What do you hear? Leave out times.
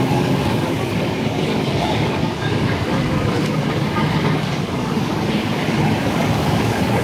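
Street traffic heard from a moving vehicle.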